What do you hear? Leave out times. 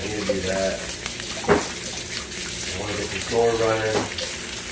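Eggs frying in a nonstick pan, a steady sizzle of hot oil.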